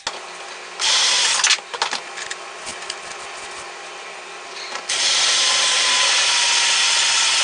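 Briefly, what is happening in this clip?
Handheld electric drill boring holes through a metal muffler flange plate clamped in a vise, in three long runs with stops and a few short bursts between. The motor gives a steady whine that drifts slightly lower as the bit cuts.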